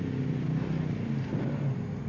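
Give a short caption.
Engines of ATVs driving up a sandy wash, running steadily with the pitch rising and easing off, with a few short knocks scattered through.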